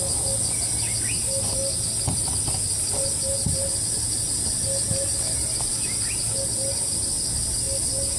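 Steady high-pitched drone of cicadas in the surrounding trees, with a faster pulsing insect trill just beneath it. A bird's low double note repeats about once a second, and two light knocks come at about two and three and a half seconds in.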